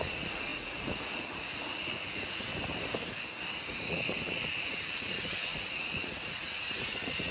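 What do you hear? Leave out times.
Foam lance at a self-service car wash spraying thick foam onto a car's bodywork: a steady, loud hiss.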